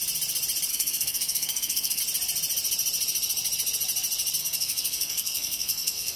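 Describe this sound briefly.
Cicadas singing in a high-pitched, pulsing buzz.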